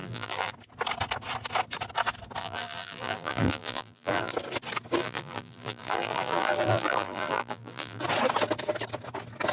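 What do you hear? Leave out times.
Irregular knocks, clicks and scrapes from handling tools, hardware and a plywood tool stand, with a few longer scraping stretches.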